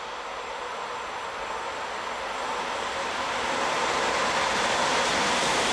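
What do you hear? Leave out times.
A freight train of log-laden stake wagons running past at speed.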